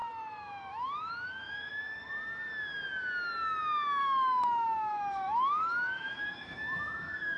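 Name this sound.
fire truck siren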